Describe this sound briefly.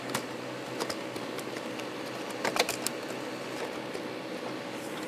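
Irregular light clicks and taps of fasteners and a hand tool being worked under the lower edge of a car's plastic front bumper cover as it is secured.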